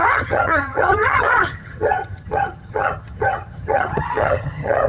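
A working protection dog barking and yelping excitedly in a rapid string of high, rising-and-falling yips, about three or four a second. After about two seconds the yips turn fainter as the dog runs off.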